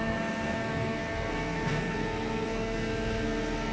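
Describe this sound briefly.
Cardboard baler's hydraulic power unit running with a steady mechanical hum that holds several fixed tones.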